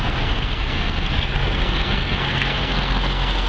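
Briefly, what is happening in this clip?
Steady street traffic noise: a continuous rumble of passing vehicles with a low engine hum.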